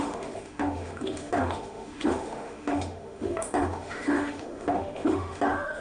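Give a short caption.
Spatula stirring a thick chicken curry gravy in a pan.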